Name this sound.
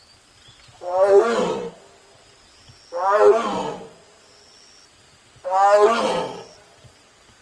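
tiger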